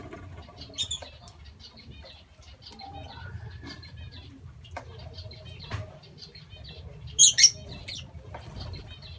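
A flock of lovebirds feeding, with many short, high chirps and twitters throughout and wings flapping now and then. About seven and a half seconds in, two loud shrill calls stand out above the chatter.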